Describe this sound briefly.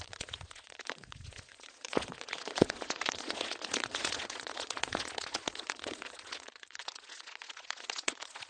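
Hard plastic bubble wrap squeezed and rubbed by hand, giving a dense, continuous crinkling and crackling.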